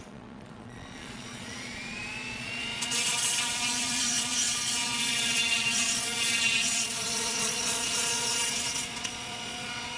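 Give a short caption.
Handheld rotary tool grinding the edge of a round cut-out in a panel.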